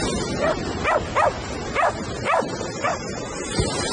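A small dog barking: about six short barks in quick succession, the loudest two near the middle.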